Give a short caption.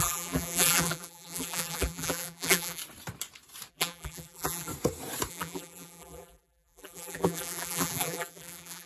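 Clear plastic packaging bags crinkling and rustling as boxed accessories wrapped in them are handled and lifted out of a cardboard shipping box, in irregular bursts with a few brief gaps.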